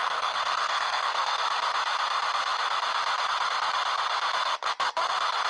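P-SB7 spirit box sweeping through radio frequencies, heard as loud steady static hiss through an external speaker, with three brief dropouts about four and a half seconds in.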